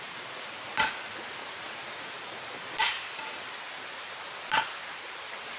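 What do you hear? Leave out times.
A hand-held stone hammer striking hot iron on a stone anvil.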